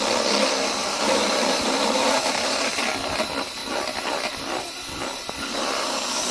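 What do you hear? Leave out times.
Electric hand mixer running steadily, its beaters whipping egg whites in a stainless steel bowl toward stiff peaks for a meringue.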